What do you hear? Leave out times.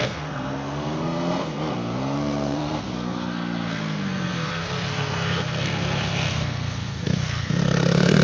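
Racing quad bike (ATV) engines revving hard, the pitch repeatedly climbing and dropping back with the throttle.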